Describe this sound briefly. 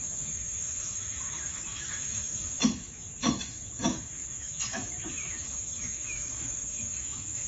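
Metal digging bar jabbed repeatedly into packed earth.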